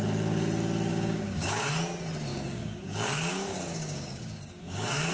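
Turbocharged Ford AU Falcon 4.0-litre Intech inline-six, with a short exhaust coming straight up through the bonnet, idling steadily, then revved three times, each rev rising and falling in about a second. A thin high whistle rises and falls with each rev.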